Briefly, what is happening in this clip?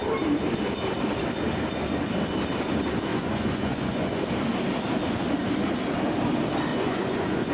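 Mixed freight cars of a Wisconsin Central train rolling steadily past: the continuous noise of steel wheels running on the rails.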